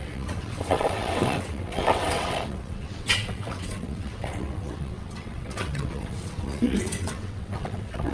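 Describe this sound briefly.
Pause between movements of a symphony in a concert hall: faint rustling, shuffling and scattered small clicks from the audience and resting orchestra over a steady low hum.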